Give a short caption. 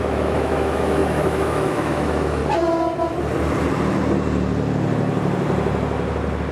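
A DR class 172 (DB 772) 'Ferkeltaxi' diesel railbus approaches and passes.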